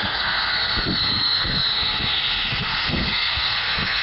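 Cessna Citation business jet's twin rear-mounted turbofans running as it rolls along the runway, a steady rushing engine noise with a high whine that slowly drops in pitch.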